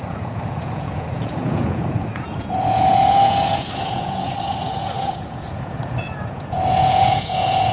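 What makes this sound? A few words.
RC car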